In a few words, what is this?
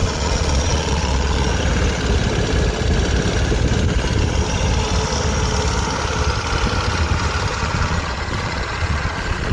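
scooter engine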